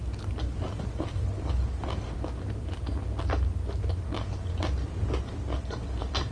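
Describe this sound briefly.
Close-miked eating: biting and chewing raw green vegetables with crisp crunches, the mouth sounds coming as irregular clicks.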